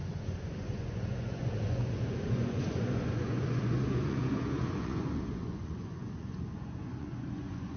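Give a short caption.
Low steady traffic rumble.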